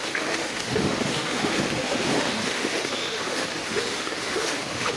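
Fast-moving typhoon floodwater rushing and splashing, a steady noisy wash with many small splashes.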